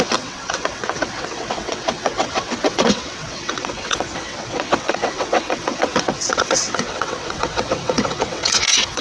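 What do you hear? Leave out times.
Sped-up handling sounds.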